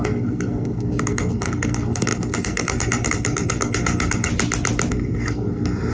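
A quick run of light clicks or taps, about seven a second, starting about two seconds in and stopping about four and a half seconds in, with a few scattered clicks before it.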